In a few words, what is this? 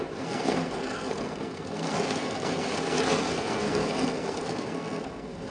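rain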